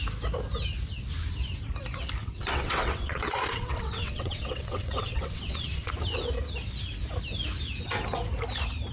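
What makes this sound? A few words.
chicken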